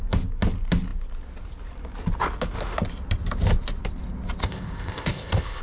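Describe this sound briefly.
Hammer driving nails through the nailing slots of vinyl board-and-batten siding, in quick bursts of several blows per nail with short pauses between nails.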